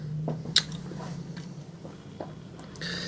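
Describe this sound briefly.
A few sharp clicks and light rustling over a low steady hum.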